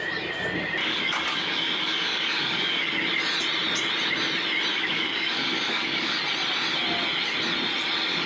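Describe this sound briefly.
Train running, heard from the driver's cab, with a steady high squeal over the running noise.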